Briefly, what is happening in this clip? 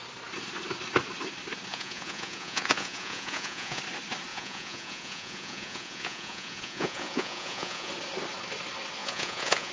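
Hands working loose potting soil: crumbly rustling with scattered light taps and knocks.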